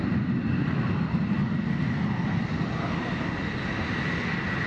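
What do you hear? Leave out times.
Jet fighters taxiing, engines running with a steady high whine over a broad rush: first F-16s.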